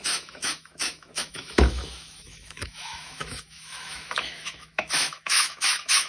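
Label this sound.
spray bottle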